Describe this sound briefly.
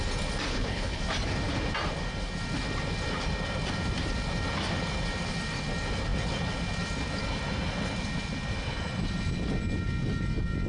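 TasRail freight train's container wagons rolling past.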